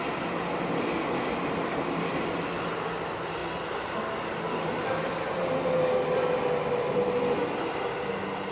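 Seibu Shinjuku Line electric commuter trains running over a level crossing: a steady rumble of wheels on rail, with a whining tone that rises and holds from about halfway.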